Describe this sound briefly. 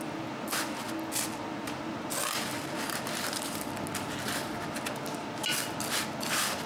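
Cooking sounds over a steady low hum.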